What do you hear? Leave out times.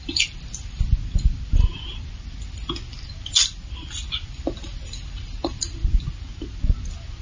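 Close-up chewing of rice and fried pork eaten by hand, with frequent sharp wet smacks and clicks from the mouth and from fingers mixing rice on a metal plate.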